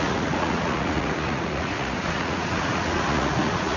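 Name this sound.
ocean surf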